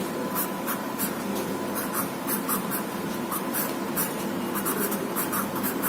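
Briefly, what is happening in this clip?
Pencil scratching on paper in many short, quick, irregular strokes while sketching.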